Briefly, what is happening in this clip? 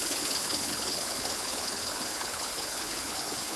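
Live-steam Gauge 1 model of a Great Northern S2 4-8-4 locomotive running with its freight train, steam hissing over its running noise.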